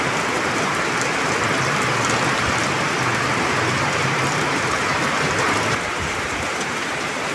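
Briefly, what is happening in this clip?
Heavy typhoon rain falling steadily, a dense even hiss.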